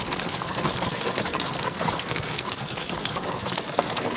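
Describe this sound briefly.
Hail pelting down hard: a loud, dense, steady rattle of countless small impacts.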